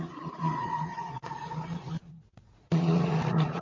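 Steady low buzzing hum with a hiss behind it on a wired earphone microphone's line. It cuts out to near silence briefly just after two seconds in, then comes back.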